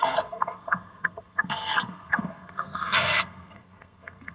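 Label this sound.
owl chick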